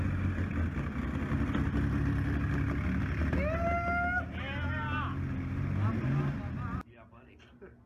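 Kawasaki KZ1300's inline six-cylinder engine, freshly started, running steadily, with a voice calling out over it midway; the engine sound cuts off suddenly near the end.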